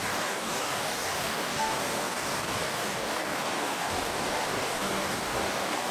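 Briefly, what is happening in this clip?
Glacial meltwater stream rushing out from beneath the ice and over rocks.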